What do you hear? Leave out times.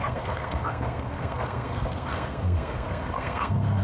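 Two dogs, a Sheepadoodle and a tan dog, play-wrestling on grass.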